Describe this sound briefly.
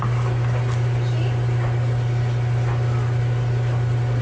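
Steady low hum throughout, with a few faint clicks and taps as a small pumpkin ornament is set down on a wooden tray.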